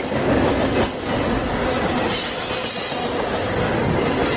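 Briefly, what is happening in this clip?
Double-stack container well cars of a freight train rolling past at close range: a continuous rumble and rattle of wheels on the rails.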